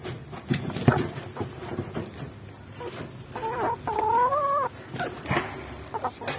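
Chickens feeding, with a sharp knock about half a second in and scattered small clicks. Around the middle, a chicken gives a wavering call in two parts, one short and one about a second long, followed by a few short chirps near the end.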